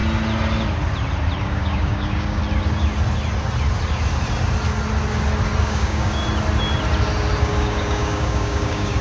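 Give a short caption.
Electric motor and propeller of a 1/6-scale balsa model biplane in flight.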